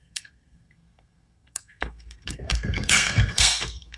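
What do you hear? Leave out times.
Cookie press being worked over a metal baking tray: short bursts of clicking as the lever is squeezed, with knocks as the press is set down on the tray.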